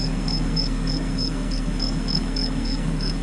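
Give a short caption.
Cicadas calling: a high-pitched, evenly pulsed call that goes on without a break. A few faint falling whistles are heard over it, along with a low steady hum.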